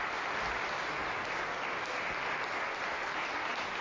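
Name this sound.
audience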